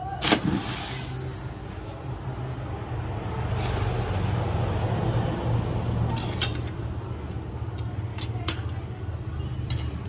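Hot steel knife blade plunged into a quench bath: a sharp strike on entry, then hissing and bubbling that swells for several seconds and fades as the blade hardens. A steady low hum runs underneath, and a few sharp clicks come near the end.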